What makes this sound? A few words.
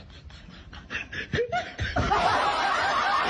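laughter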